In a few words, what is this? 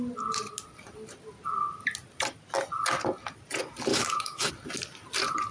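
slime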